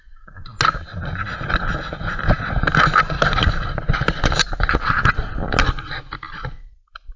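Camera handling noise: loud rustling and crackling with many sharp knocks as the camera is jostled and brushed against fabric. It starts just under half a second in and cuts off about six and a half seconds in.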